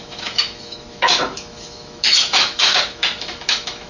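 Sheet-metal plate over a PC case's expansion-card slots rattling and clicking against the case and card brackets as it is lined up and pushed into place. There is a clatter about a second in, then a quick run of clicks and knocks in the second half.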